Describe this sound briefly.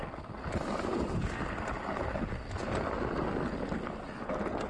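Mountain bike rolling fast down a rocky dirt trail: a steady rush of tyre noise with the bike knocking and rattling over rocks and roots.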